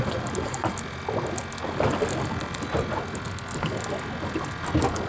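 Fishing reel being cranked against a bent rod while a fish is fought up from the bottom, heard as faint, irregular soft knocks and light ticks.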